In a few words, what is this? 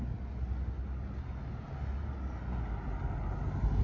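engine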